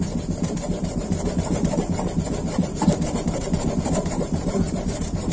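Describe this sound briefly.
Victorinox knife's translucent plastic scale rubbed back and forth on a strop loaded with polishing paste, a faint steady rubbing and scraping from repeated strokes as the scale is polished.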